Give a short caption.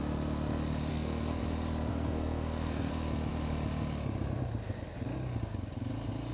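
Suzuki sport ATV engine running as the quad is ridden slowly, its revs rising and falling with the throttle.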